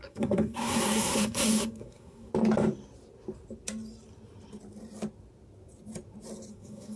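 Cordless drill driving a screw into a metal drawer slide, running for about a second and a half, then a brief louder burst about two and a half seconds in. Light clicks and taps of the drawer slide being handled follow.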